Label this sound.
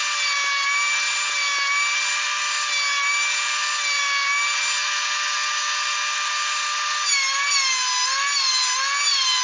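planer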